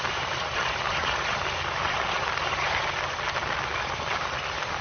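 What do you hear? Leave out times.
English Electric 12CSVT V12 diesel engine of a Class 37 locomotive working hard under power as the train accelerates through about 45 to 60 mph. It is a steady, unbroken drone mixed with the rush of passing air on the microphone.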